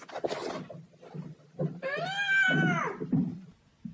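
A person's "oh no!" exclamation, pitch-shifted so high that it sounds squeaky and animal-like, rising and then falling in one call. Before it come a few soft thumps and scuffs from the husky puppy tumbling on the carpeted stairs.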